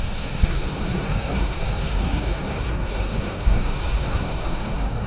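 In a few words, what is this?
steam engine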